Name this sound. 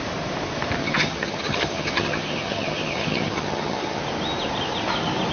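waxwing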